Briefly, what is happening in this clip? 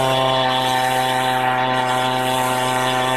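Husqvarna 390XP two-stroke chainsaw with a 28-inch bar and ripping chain, mounted in a Granberg Mini Mill, running steadily under load as it rip-cuts a Douglas fir log lengthwise into a slab.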